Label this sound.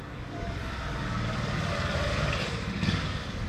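car engine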